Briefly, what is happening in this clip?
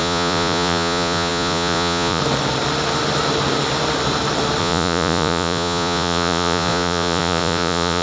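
Syma X8C quadcopter's electric motors and propellers whining steadily over a hiss of rushing air, heard through its onboard camera.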